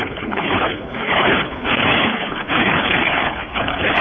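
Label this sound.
plastic bag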